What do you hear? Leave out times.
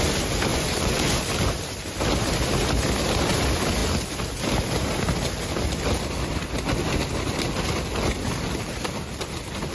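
Strong wind buffeting and shaking a tent's fabric walls, with wind-driven snow pelting the nylon in a dense patter, heard from inside the tent.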